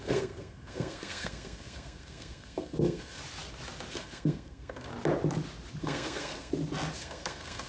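Shoes being pulled off and dropped on wooden floorboards: a few short knocks among soft rustling of clothing and bedding.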